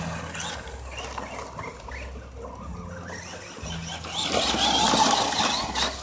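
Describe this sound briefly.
Traxxas Slash 4x4 LCG radio-controlled truck driving on dirt and gravel: its electric motor whines and its tyres scrub and crunch over the loose surface.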